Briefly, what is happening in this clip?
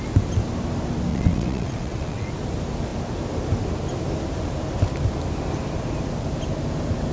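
Outdoor ambience: a steady low rumble with a faint hum, like a distant engine or wind, and a few short faint knocks and clicks here and there.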